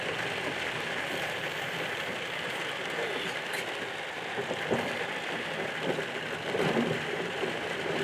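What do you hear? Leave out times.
Rain on the car and tyres running over a wet, mud- and rock-strewn road, heard from inside the moving car as a steady rush.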